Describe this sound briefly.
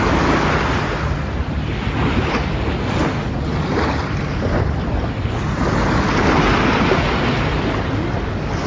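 Sea waves breaking and washing up on the shore at the water's edge.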